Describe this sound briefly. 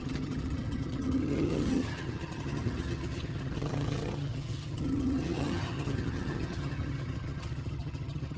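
Enduro dirt bike engine running with the throttle opened and closed over and over, its pitch rising and falling, with knocks and clatter from the bike on rough trail.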